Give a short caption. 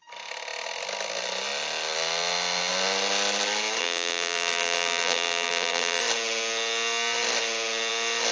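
Small electric drive motor of an RC boat turning the propeller shaft inside the plastic hull.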